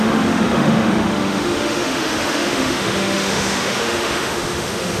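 Steady rushing noise of Ruby Falls, an underground waterfall, pouring in a large cave chamber.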